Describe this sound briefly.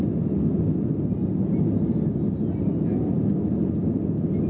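Steady jet engine and airflow noise inside the cabin of an Airbus A320 climbing after take-off: a constant low rumble without a break.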